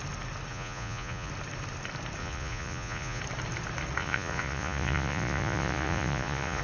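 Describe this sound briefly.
Pot of chicken tinola broth boiling on the stove.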